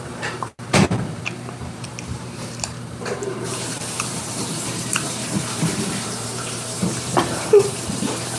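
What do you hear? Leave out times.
Mealtime table noise: scattered clicks and knocks of cutlery and plates.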